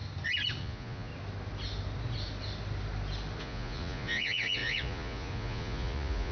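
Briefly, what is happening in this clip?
Caged birds in an aviary squawking in four short bouts, each a quick run of a few calls.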